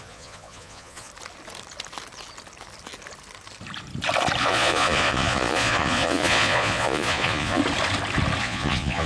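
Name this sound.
river water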